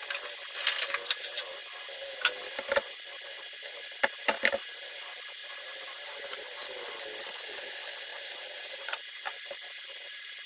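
A thin plastic bag rustling and crinkling in bursts as fish is pulled out of it in a plastic basin, with a few knocks about two and a half and four and a half seconds in, over a steady hiss.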